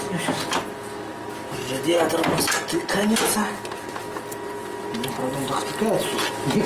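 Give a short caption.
Clicks, knocks and clatter of car parts and hoses being handled, with a steady hum in the background and a few bits of indistinct talk.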